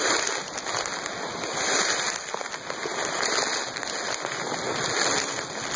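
Tall dry grass rustling and crackling with many light ticks, brushed aside by movement through it.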